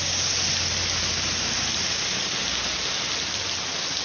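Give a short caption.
Heavy rain pouring onto a wet street and pavement, a dense steady hiss.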